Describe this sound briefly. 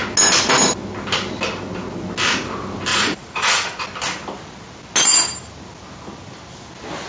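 Hand tools and motorcycle exhaust parts clinking and knocking against metal while an exhaust is being fitted under the bike. The irregular clanks come in scattered clusters.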